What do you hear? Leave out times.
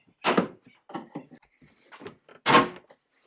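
Plastic trim-panel clips on a Land Rover Discovery 2 door snapping loose one after another as the door card is pried off its studs with a panel popper. It is an uneven series of sharp snaps and clicks.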